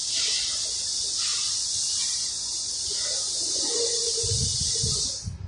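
A loud, steady, high hiss of spray that runs for about five and a half seconds, then cuts off, with a few low knocks as it ends.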